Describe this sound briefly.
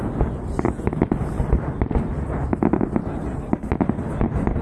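Large aerial fireworks display: shells bursting in quick succession, a dense run of bangs and crackles over a continuous low rumble.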